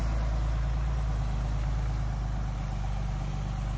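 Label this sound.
diesel engine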